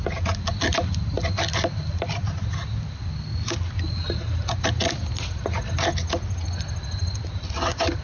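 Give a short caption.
LT Wright Bushcrafter HC knife, with its 1075 carbon-steel blade, carving a stick of dry wood: the blade shaves and scrapes along the grain in irregular strokes, with sharp clicks as cuts bite and chips come off.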